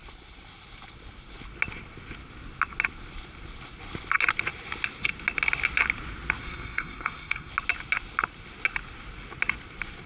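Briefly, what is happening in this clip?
Snowboard sliding down a groomed slope: a steady low rumble of the board running over the snow, broken by many sharp, irregular clicks and ticks through most of the run.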